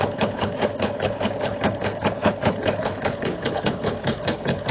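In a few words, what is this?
embroidery machine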